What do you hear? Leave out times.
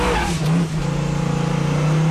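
Twin-turbo engine of a first-generation Chevrolet Camaro drag car at full throttle on a drag-strip pass. Its pitch climbs in several long sweeps, each breaking off and starting low again.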